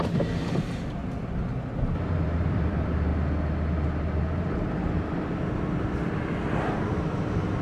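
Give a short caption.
Pickup truck driving along a road, heard from inside the cab: steady engine and road noise.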